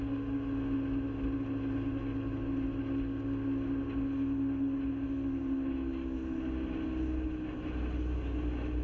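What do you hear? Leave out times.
Fishing boat's motor running steadily at planing speed, with a low rush of wind and water along the hull.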